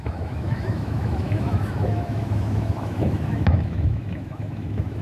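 Wind rumbling on the microphone at an outdoor fireworks display, with one sharp firework bang about three and a half seconds in.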